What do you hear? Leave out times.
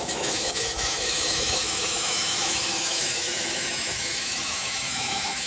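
Aerosol brake cleaner spraying in one long continuous hiss, flushing water-contaminated gear oil out of an open truck front differential.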